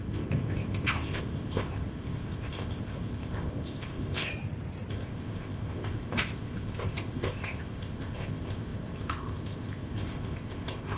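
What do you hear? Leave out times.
A person eating goat meat off the bone with their hands: wet mouth smacks and chewing clicks at irregular intervals.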